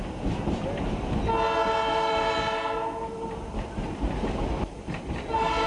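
A locomotive whistle sounds a long chord-like blast of about two seconds. It starts again near the end. Underneath, the passenger train rumbles and clatters along the rails.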